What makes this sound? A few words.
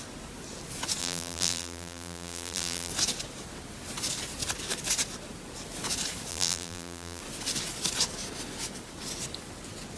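crochet hook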